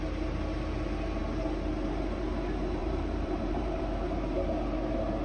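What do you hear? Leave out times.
Steady mechanical hum of a Mercedes Sprinter limo van running while standing still, with a low drone and a steady tone, growing slightly louder.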